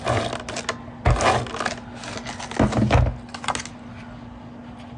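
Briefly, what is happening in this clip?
Cardstock and patterned paper being handled and slid on a desktop: several short rustles and scrapes.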